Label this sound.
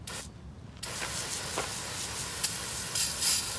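spray nozzle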